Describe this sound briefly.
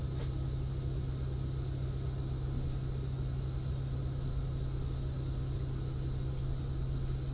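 Steady low hum of a running ambulance, heard inside its rear patient compartment, with a faint steady high whine over it.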